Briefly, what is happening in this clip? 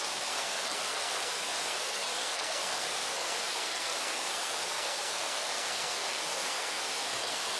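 Steady rushing of river water, an even hiss that does not change.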